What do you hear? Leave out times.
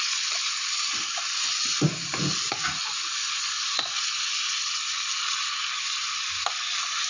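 Fermented small fish and spices sizzling in a stainless steel pot, with a metal spoon clicking and scraping against the pot as they are stirred gently.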